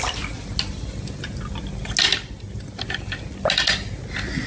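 Hot Wheels Color Shifters toy cars handled in water: a few short clacks and splashes, the loudest about two seconds in and two more close together near the end.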